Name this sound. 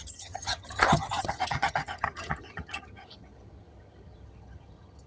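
dog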